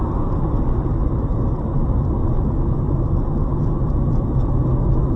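Car driving steadily on the road: a continuous rumble of engine and tyre noise heard from inside the cabin through a dashcam's microphone.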